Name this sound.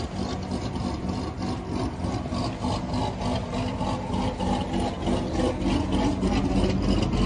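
car exhaust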